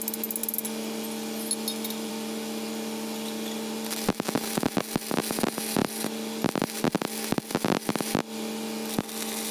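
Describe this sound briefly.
Arc welding on a steel furniture leg.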